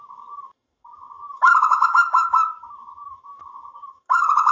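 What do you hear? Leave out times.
Zebra dove (perkutut) cooing.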